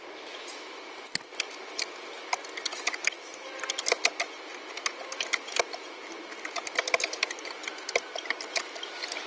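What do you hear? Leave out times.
Computer keyboard being typed on: irregular runs of key clicks, over a steady background hiss.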